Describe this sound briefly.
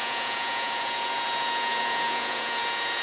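Electric chainsaw on a Logosol chainsaw mill ripping a two-inch plank lengthwise off a squared log: a steady, even motor whine with the chain cutting wood.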